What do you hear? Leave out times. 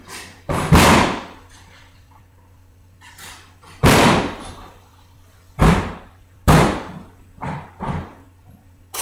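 A series of loud, irregular bangs and thuds, about ten in all, each dying away quickly, over a steady low hum.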